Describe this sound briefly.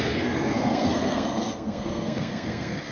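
A vehicle passing on the road.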